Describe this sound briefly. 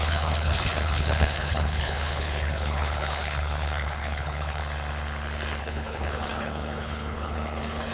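Bell 47 helicopter flying low past, its rotor and piston engine running steadily.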